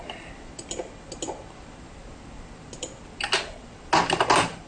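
Computer mouse clicking: a few light single clicks, then a louder quick run of clicks near the end.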